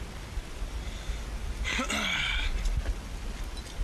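A person lets out one short, breathy sigh about halfway through, the voice falling in pitch as the breath runs out.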